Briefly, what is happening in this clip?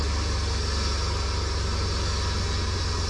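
Heavy diesel engine of an aircraft pushback tug running steadily, a deep low rumble with a steady hiss above it.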